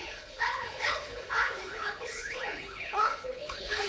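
Small children's voices: wordless chatter, babble and short high-pitched calls of toddlers at play.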